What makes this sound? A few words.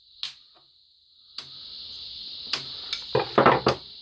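electric fence charger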